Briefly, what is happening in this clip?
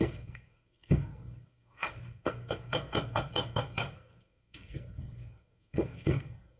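Metal spoon clinking and scraping against a stainless-steel mixing bowl and small ceramic dishes, in several quick runs of taps with single knocks between, as seasoning is spooned onto raw chicken wings.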